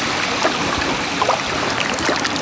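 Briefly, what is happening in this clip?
Small stream trickling as a faint, steady wash of water.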